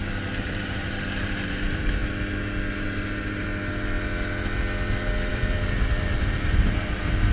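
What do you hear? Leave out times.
Outboard motor on a small open boat running steadily at an even speed while the boat is under way, with a constant rushing noise over it.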